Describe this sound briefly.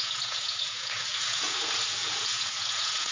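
Sliced shallots, garlic and onion sizzling as they hit hot oil in an aluminium wok and fry, with a metal spatula scraping and knocking against the wok as they are stirred.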